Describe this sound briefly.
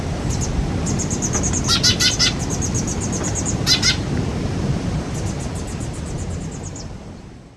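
Fledgling white wagtail begging calls: runs of rapid, high-pitched chirps.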